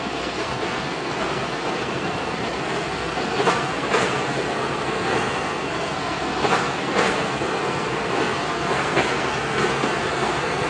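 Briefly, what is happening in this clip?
A BDZ class 77 narrow-gauge diesel-hydraulic locomotive's engine running as it draws a train of coaches into the station, growing slowly louder as it nears.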